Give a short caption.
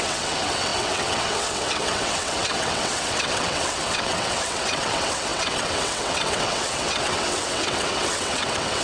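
Plastic bag-making machine, Hyplas type HP-DBS-28ABSR-EC, running in production: a loud, steady mechanical clatter with a fast, regular ticking as it cycles and stacks finished bags.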